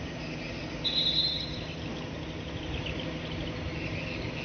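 Steady low background hum, with a short high-pitched chirp a little after a second in.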